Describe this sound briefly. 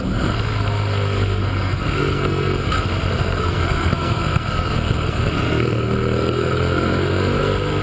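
Motorcycle engine running at road speed, its pitch rising and falling several times with throttle and gear changes, over steady wind noise on the microphone.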